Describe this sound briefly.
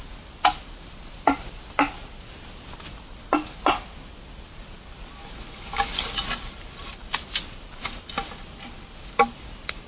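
Machete chopping at bamboo and wood.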